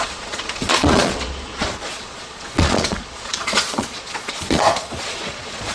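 Frozen meat packages being set down hard into a hard-sided tote: three sharp thuds about two seconds apart, with smaller knocks and rustling of plastic wrapping between them.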